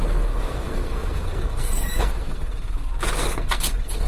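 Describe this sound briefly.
Zetor 7211 tractor's 3.6-litre four-cylinder diesel engine running under load, heard from the cab.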